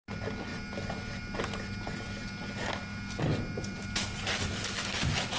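About half a second of silence, then a steady electrical room hum with scattered light knocks and a louder knock a little past the middle. Toward the end, a quick run of small crackles as a paper towel is pulled and torn from a roll.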